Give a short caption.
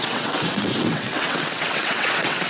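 Footsteps of people walking through snow and low tundra brush, a faint uneven scuffing and crunching.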